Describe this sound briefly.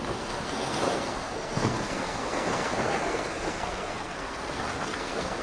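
Small surf waves washing and splashing over granite jetty rocks.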